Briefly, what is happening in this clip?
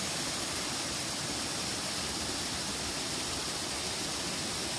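Small waterfall pouring steadily over a rock ledge into a pool.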